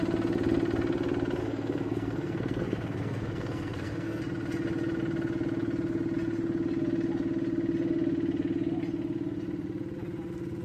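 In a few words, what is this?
road roller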